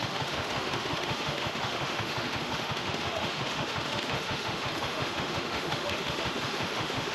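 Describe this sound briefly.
An engine running steadily at idle, with a fast, even beat of firing pulses.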